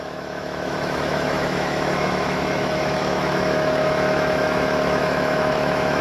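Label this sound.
air compressor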